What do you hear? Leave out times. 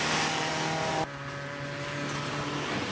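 Rally cars driven flat out past the listener one after another: engines revving high and climbing in pitch through the gears, with tyre and gravel noise.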